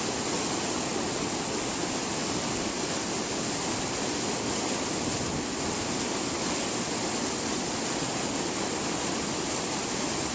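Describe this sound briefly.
River water pouring over a low weir and churning in the pool below: a steady, loud rush.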